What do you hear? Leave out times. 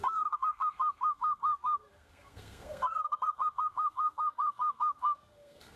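Zebra dove (perkutut) calling loudly.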